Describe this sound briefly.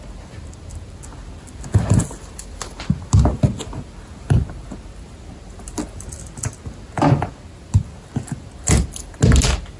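Wooden pencil splintering and crackling under a stiletto heel, with clicks of the heel tip on a hard floor and splinters scraping. Irregular snaps and crackles.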